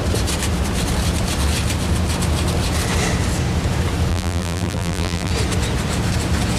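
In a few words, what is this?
scouring pad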